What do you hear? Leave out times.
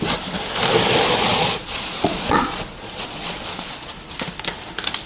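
Bubble wrap crinkling and rustling as the wrapped stainless steel fermenter lid is handled and lifted out of its cardboard box, with a few sharp knocks.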